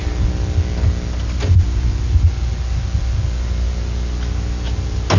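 A Volkswagen Karmann Ghia's door being shut with a single sharp slam near the end, after a couple of dull thumps about one and a half seconds in as the driver gets out, over a steady low hum.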